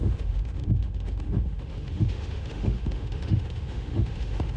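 Heavy rain pelting a car, heard from inside the cabin, with the windscreen wipers thudding in a steady rhythm about every two-thirds of a second.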